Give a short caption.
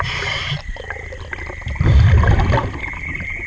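Underwater diver's breathing through a regulator.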